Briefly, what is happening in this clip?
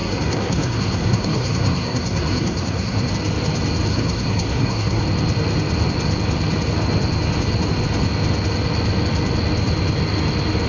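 Pull-type John Deere 360 combine running while threshing, its threshing machinery mixed with the towing tractor's diesel engine, heard up close from the grain tank.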